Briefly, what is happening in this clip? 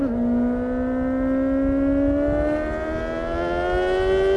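A 2004 Honda CBR600RR's 600 cc inline-four, breathing through a LeoVince slip-on muffler with no catalytic converter, pulling under way with wind rush underneath. The engine pitch climbs and drops back again and again.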